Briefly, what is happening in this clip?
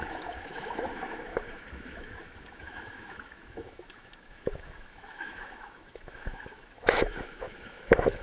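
Sea water sloshing and gurgling around a camera held at the surface by a swimming snorkeler, with sharp splashes and knocks now and then and a steady faint hum underneath.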